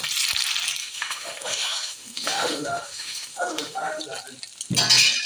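A burger patty sizzling as it fries in a hot pan, with a metal spatula scraping and pressing it. The sizzle starts suddenly just after the start, and there is a louder burst of sizzle and scraping near the end.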